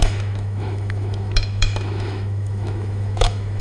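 About five sharp clicks and clinks of metal hand-mixer beaters being handled and knocked against a glass mixing bowl, spread irregularly, over a low steady hum. The mixer motor is not running.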